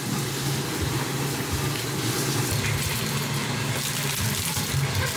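Individually plastic-wrapped financiers handled and packed into a paper box, with light crinkling and small ticks over a steady low hum.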